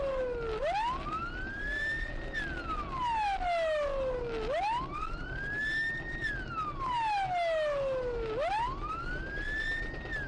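Police car siren on a slow wail: each cycle climbs in pitch over under two seconds, then falls more slowly, repeating about every four seconds, over steady road and engine noise of the car driving at highway speed.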